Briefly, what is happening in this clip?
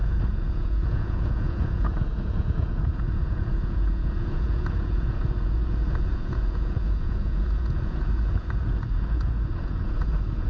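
Kawasaki Versys-X 300's parallel-twin engine running steadily while riding, under a constant rush of wind on the camera's microphone.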